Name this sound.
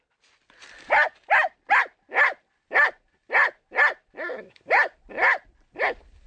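dog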